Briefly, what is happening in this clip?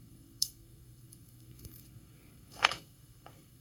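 Small brass lock pins and steel springs being handled with steel tweezers and set into a wooden pin tray: a few scattered light metallic clicks and clinks.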